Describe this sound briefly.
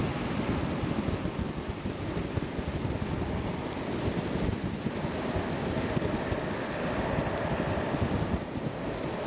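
Steady rush of wind buffeting a helmet-mounted camera's microphone during a high-speed downhill longboard run, mixed with the continuous roar of longboard wheels rolling on asphalt.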